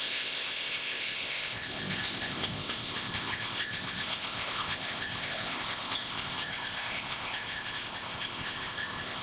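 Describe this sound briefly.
Mount Washington Cog Railway steam rack locomotive venting steam with a loud, steady hiss.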